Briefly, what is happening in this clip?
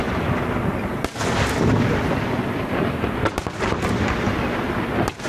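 Aerial fireworks shells bursting one after another.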